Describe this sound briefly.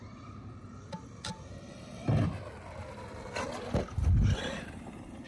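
Traxxas Maxx RC monster truck taking a jump.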